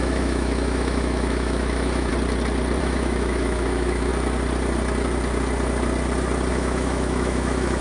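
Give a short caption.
Woodland Mills HM122 portable bandsaw mill running steadily, its gas engine under load as the blade cuts through a poplar log.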